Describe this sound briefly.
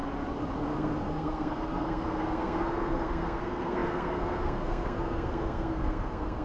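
Dual Bafang hub motors of a 72 V fat-tyre e-bike whining while riding. The pitch rises as the bike speeds up.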